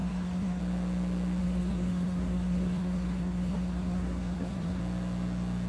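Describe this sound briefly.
Steady low electrical mains hum with an even hiss behind it, from the sound track of an old videotape recording. No race sounds stand out.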